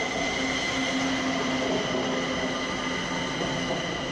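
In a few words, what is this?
metro train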